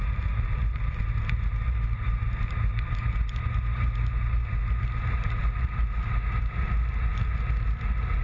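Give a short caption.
Honda VFR750's V4 engine running steadily at cruising speed, its pitch wavering only slightly, under a heavy constant low rumble.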